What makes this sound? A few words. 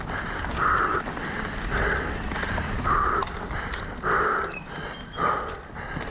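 breathing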